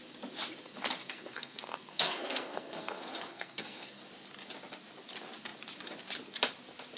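Irregular clicking and rustling from the recording phone being handled, with a few sharper clicks, the loudest about a third of the way in and another near the end.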